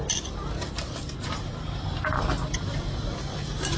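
Light clicks and knocks of tableware as a meal is eaten, with one brighter, briefly ringing clink a little past halfway.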